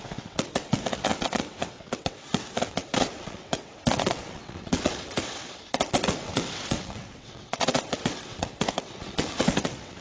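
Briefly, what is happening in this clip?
Firecrackers and fireworks going off in a rapid, irregular string of sharp bangs and pops.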